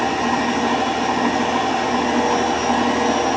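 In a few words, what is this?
stand mixer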